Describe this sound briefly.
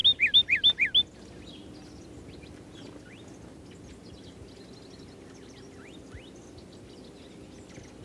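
Songbirds singing in separate phrases.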